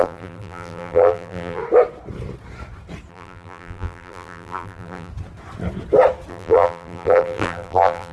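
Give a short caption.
Female Central Asian Shepherd Dog barking in repeated volleys, guard-barking at a stranger outside the fence.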